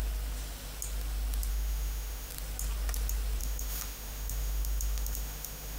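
Computer mouse clicks, a dozen or so at irregular spacing, over a steady low electrical hum.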